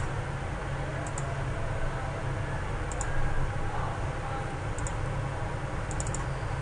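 Computer mouse buttons clicking in small clusters of two or three, about every one to two seconds, over a steady low electrical hum.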